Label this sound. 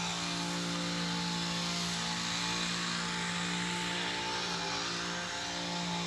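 garden machine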